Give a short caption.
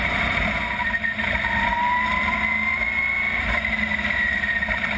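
A 410 sprint car's 410-cubic-inch V8, heard from onboard the car.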